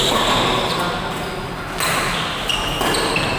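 Badminton rally: sharp racket strikes on the shuttlecock, the loudest about halfway through, with lighter knocks and squeaks of court shoes on the floor. The hall adds a short echo after each hit.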